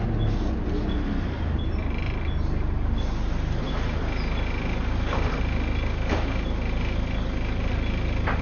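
Cabin sound of a Volvo B10BLE single-deck bus on the move: its six-cylinder diesel and drivetrain running steadily under body rattle. A faint tick repeats about twice a second, a steady high tone comes in about halfway through, and a few sharp knocks near the end.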